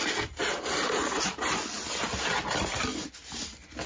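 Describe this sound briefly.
Hands handling a cardboard mailer box: a run of light taps and scrapes on the cardboard as the lid is worked loose and opened, with the tissue-paper packing inside rustling.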